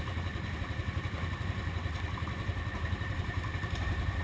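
Quad (ATV) engine idling steadily, with no revving.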